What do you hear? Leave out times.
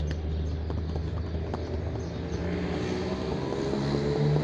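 A motor vehicle's engine running.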